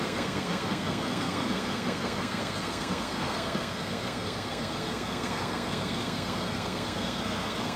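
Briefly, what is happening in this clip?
A PAZ 320414-14 city bus under way, heard from inside: a steady engine drone with road and body rumble.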